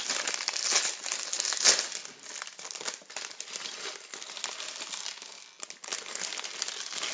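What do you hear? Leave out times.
Thin clear plastic bag crinkling and rustling as it is handled and opened, with scattered sharp clicks.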